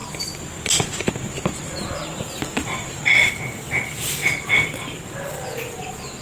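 A few sharp clicks and knocks of things being handled in a small kitchen, the loudest about half a second in. A run of short high chirps comes around the middle.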